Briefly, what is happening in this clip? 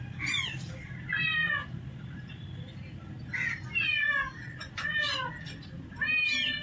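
Very young kitten mewing over and over.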